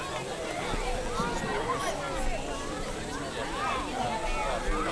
Barton Springs, Saturday Afternoon
Barton Springs Pool on a Saturday Afternoon, Field, Crowds, Leisure
24 July 2010, ~04:00